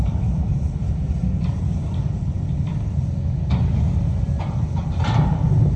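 Hitachi ZX1000K high-reach demolition excavator's diesel engine running with a deep, steady noise, while a few sharp metal clanks and crunches come in the second half as the shear works on steel structure.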